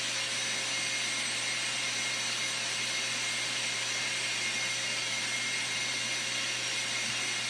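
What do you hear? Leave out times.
A router in a router table and its dust-collection vacuum start up and run steadily without cutting.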